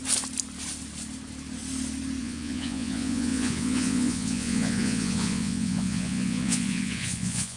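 A motor engine running steadily nearby, growing louder about halfway through with a drop in pitch, then cutting off shortly before the end.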